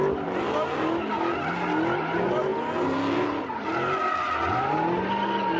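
A car drifting, its engine revving up and down over and over, about once a second, while its tyres screech steadily on the pavement.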